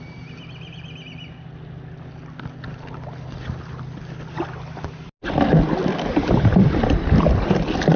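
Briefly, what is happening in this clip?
Kayak paddling.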